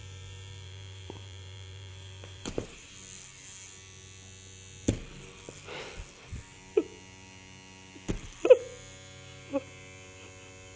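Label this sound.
electric toothbrush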